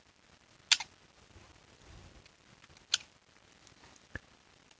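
Computer mouse clicking: two sharp clicks, about a second in and about three seconds in, then a fainter tick near the end, over faint room hiss.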